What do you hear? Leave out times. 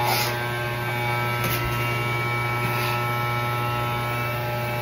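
Electric hair clippers running with a steady low buzz while cutting hair, with a few faint clicks.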